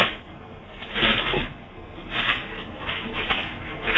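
Pages of a Bible being flipped: a series of short papery rustles, about five in four seconds.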